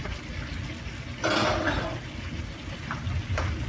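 Cubed pork frying in a pan with a scoop of lard melting on top: a faint, steady sizzle. A short rustling burst comes about one and a half seconds in, and two light clicks follow near the end.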